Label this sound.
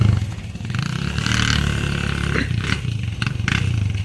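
engine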